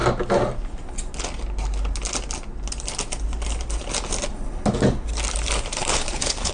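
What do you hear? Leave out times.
Thin glossy plastic bag crinkling and crackling as it is handled and pulled open to get at the toy wrapped inside.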